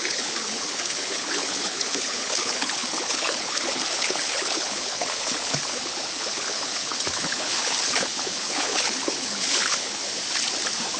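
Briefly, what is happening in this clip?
Shallow stream water running steadily over rocks, with irregular splashes of feet wading through it.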